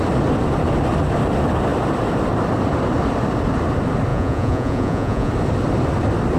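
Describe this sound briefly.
Sea waves breaking over and surging through boulders on a rocky shore.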